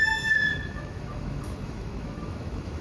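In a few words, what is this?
brass band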